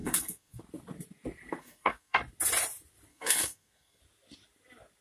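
Long wooden rolling pin working dough on a floured wooden table: a faint run of short rubs, rumbles and soft knocks as the pin rolls and is handled.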